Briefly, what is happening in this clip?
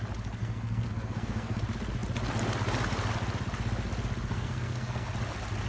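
A steady low motor drone, with wind and waves washing against the shore.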